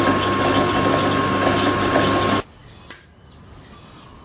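Bench drill press running steadily with a constant whine, its bit drilling a small hole in a metal part. It cuts off suddenly about two and a half seconds in, leaving a quiet background with a single sharp click.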